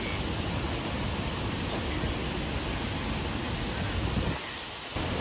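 Roar of Niagara's Horseshoe Falls: a steady, dense rush of falling water, heaviest in the low rumble. It dips for about half a second near the end, then carries on.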